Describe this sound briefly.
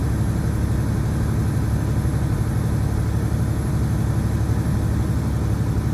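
Semi-truck's diesel engine running at highway cruise with tyre and road noise: a continuous low drone with a steady hum.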